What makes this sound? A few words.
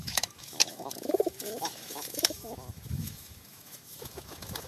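pigeon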